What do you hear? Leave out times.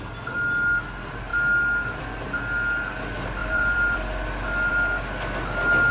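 Garbage truck reversing.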